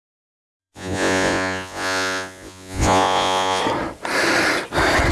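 A man breathing heavily close to the microphone, panting in and out in about five breaths. It starts abruptly about half a second in. He is catching his breath after landing and handling a big carp.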